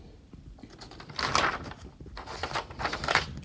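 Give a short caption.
Paper pages of a spiral-bound notebook being turned, two rustling sweeps one after the other.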